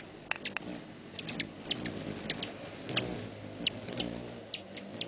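Hummingbirds' wings humming as several hover and chase around a nectar feeder, the hum wavering in pitch and swelling as birds pass close. Many short, sharp, high chip notes are scattered through it, typical of hummingbirds squabbling at a feeder.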